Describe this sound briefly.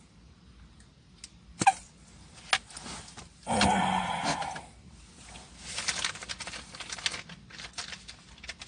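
Scattered handling noises: sharp clicks and knocks with short rustles as food and a plastic squeeze bottle are handled.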